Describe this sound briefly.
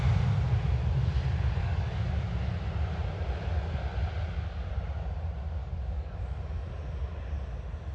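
Jet airliner's engines running with a low rumble and a higher whine as the aircraft moves along the runway, fading steadily as it draws away.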